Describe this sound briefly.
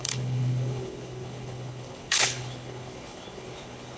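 Shotgun firing a single buckshot load.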